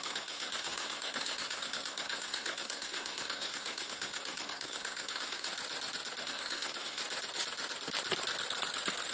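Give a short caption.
Homemade drink-can Stirling engine running fast.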